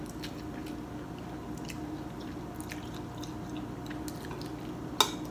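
Person eating noodle soup: quiet chewing and small mouth and utensil clicks, with a sharp clink of utensils on the ceramic bowl about five seconds in. A steady low hum runs underneath.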